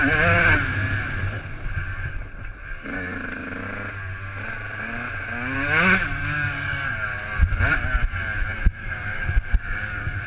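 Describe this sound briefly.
Motocross bike engine running hard as it is ridden along a dirt track, its pitch rising and falling again and again with the throttle.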